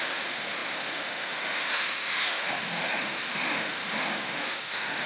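High-pressure car-wash wand spraying water against the side of a bus: a steady hissing rush of the jet hitting the bodywork.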